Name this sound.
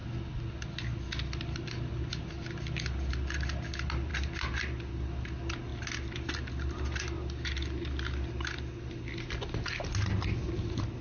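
electric screwdriver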